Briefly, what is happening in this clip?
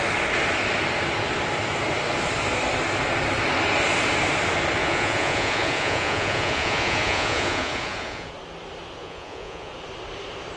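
Boeing 737-800's CFM56 jet engines running at taxi power.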